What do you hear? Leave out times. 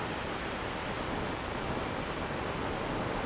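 Steady rushing wind noise on the onboard camera microphone of a large-scale model aircraft in flight, with a faint steady whine underneath.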